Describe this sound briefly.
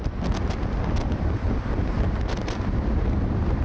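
Wind buffeting the microphone of a camera riding on a car at highway speed, over a steady low road and tyre rumble.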